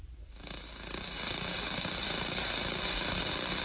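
Snoring on a played-back recording: a long, rough, rattling breath that grows steadily louder.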